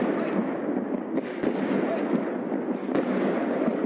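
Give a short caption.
Fireworks going off.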